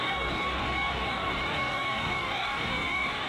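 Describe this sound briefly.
Blade CX2 coaxial electric RC helicopter's motors and rotors, heard up close from the camera mounted on it: a loud, steady high motor whine with rotor wash noise, holding one pitch.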